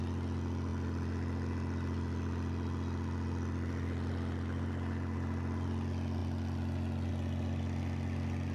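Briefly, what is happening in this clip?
Oliver 1655 tractor's six-cylinder diesel engine running at a steady, unchanging speed under load as it pulls a cultimulcher, heard from the tractor seat.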